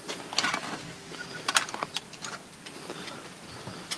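Lever handle and latch of a metal door being worked and the door pulled open: a scattered series of sharp metallic clicks and knocks, the loudest a little under two seconds in.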